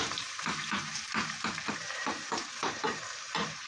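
Diced mushrooms frying and sizzling in a stone-coated non-stick frying pan while a spoon stirs them, tapping and scraping against the pan about three to four times a second. The stirring stops about three and a half seconds in, leaving only the sizzle.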